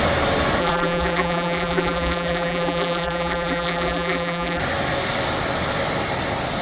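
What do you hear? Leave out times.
Jet airliner's engines at takeoff power, a loud broad rumble that fades steadily as the aircraft climbs away.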